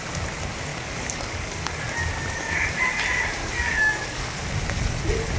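Outdoor farm ambience: a steady hiss with a distant rooster crowing about halfway through.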